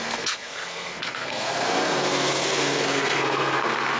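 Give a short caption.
A car driving, heard from inside the moving car.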